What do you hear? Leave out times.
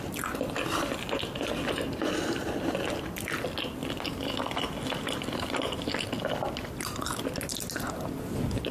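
Close-miked eating sounds: wet chewing and lip smacking as curry sauce is eaten off a wooden spoon, in many quick, irregular clicks.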